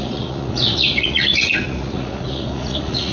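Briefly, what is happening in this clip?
Small birds chirping: many short, high calls, with a faint steady low hum underneath.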